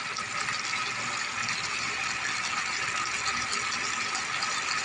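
Ash plantain curry simmering in an aluminium pot on the stove: a faint, steady hiss.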